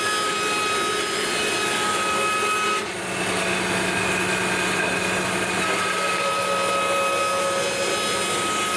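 Band saw running steadily during rip cuts through a glued-up panel of hardwood strips, a constant hum and whine, with a short break about three seconds in.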